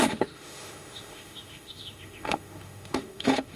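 Cordless impact driver run in short bursts, driving screws through metal pipe straps into a plywood board: a quick cluster of bursts at the start, a pause, then several more from about two and a half seconds in. Faint bird chirps in the pause.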